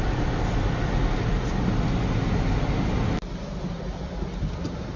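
Automatic car wash running, heard from inside the car: cloth brush strips scrubbing and slapping over the windscreen over a deep machinery rumble. About three and a half seconds in the sound drops abruptly to a quieter, lower rumble.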